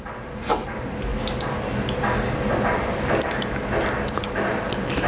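Wooden spoon and fork mixing and scooping rice, runny fried egg and tomato-sauce sardines: wet squishing with many small clicks and scrapes, close to the microphone.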